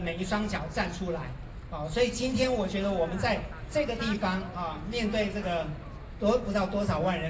Chiang Kai-shek Memorial Hall, Taipei - Speech
Taiwan's well-known theater director, Speech against nuclear power, Zoom H4n + Soundman OKM II